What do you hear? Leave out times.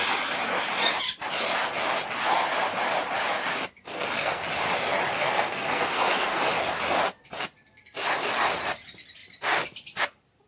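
Hand sanding: sandpaper rubbing over a wooden figure, a continuous scratchy rasp broken by several brief dropouts.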